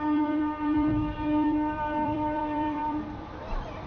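Train horn sounding one steady note in a run of short, joined blasts, and stopping about three and a half seconds in. A brief low thump follows near the end.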